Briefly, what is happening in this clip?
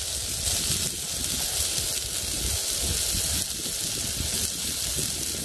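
Hanwoo beef slices sizzling steadily on a hot granite stone grill plate, a fine frying hiss over a low rumble.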